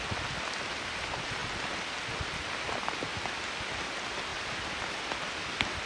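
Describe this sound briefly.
Steady rain falling on the leaves and undergrowth of a cedar forest, an even patter with now and then a single louder drop striking close by.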